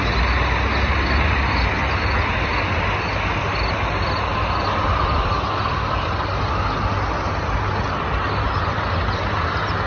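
Steady outdoor background noise with a low rumble underneath and no distinct events.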